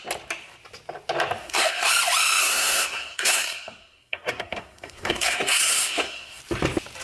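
Ryobi cordless drill with an 8 mm socket running in several short bursts, its motor whine rising in pitch as each burst starts, backing out the headlight adjusting bolts on the plastic headlight housing.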